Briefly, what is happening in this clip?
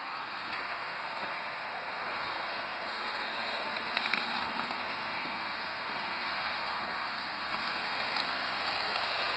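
Twin rear-engined regional jet passing low overhead on final approach.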